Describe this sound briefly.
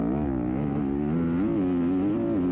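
Yamaha YZ250F four-stroke single-cylinder motocross engine under riding load, its revs climbing and dropping over and over as the rider accelerates, shifts and rolls off for corners, heard close from a helmet camera.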